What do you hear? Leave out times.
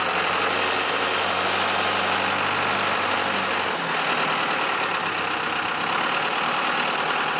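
Diesel engine of a mobile crane running steadily as it hoists and positions a ship's rudder.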